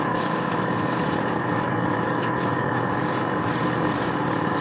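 A steady background hum, with faint crinkling of thin disposable plastic gloves being handled and pulled on.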